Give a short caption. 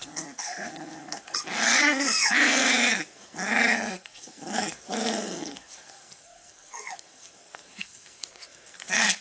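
Three-week-old Australian Shepherd puppies play-growling and whining as they wrestle, in short bursts of calls.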